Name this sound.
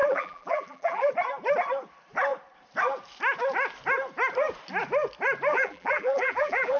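dog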